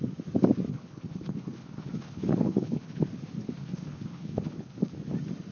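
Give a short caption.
Wind buffeting the microphone while a Nissan X-Trail drives slowly over a bumpy, overgrown dry-grass meadow, with irregular thumps from the rough ground.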